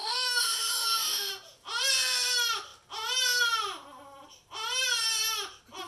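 Five long wailing cries in a row, each about a second, rising and falling in pitch, with short gaps between.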